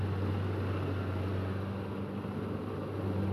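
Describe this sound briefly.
Kubota DC-70 rice combine harvester running steadily under load while cutting rice, its diesel engine droning evenly.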